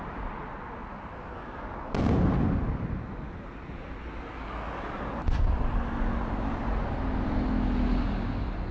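Aerial firework shells bursting: a loud bang about two seconds in and another about five and a half seconds in, each followed by a long rolling rumble as it echoes away.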